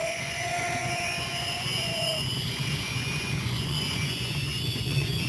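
Zipline trolley pulleys running fast along a steel cable: a steady whirring rumble with a thin, high whine over it, mixed with wind rush. A long steady tone sounds over about the first two seconds.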